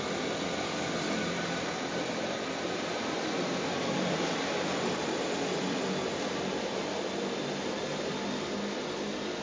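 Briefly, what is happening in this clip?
Wengernalpbahn rack-railway train running, heard from on board: a steady rumble with a hum of several held tones.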